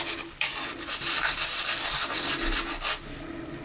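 Toothbrush bristles scrubbing a plastic model car part to loosen dried flood grime: a quick run of scratchy brushing strokes that stops about three seconds in.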